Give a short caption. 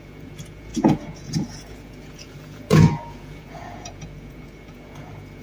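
Apple chunks dropped by hand into a glass blender jar: four sharp knocks against the glass, each with a brief ring, and softer taps of pieces landing in between.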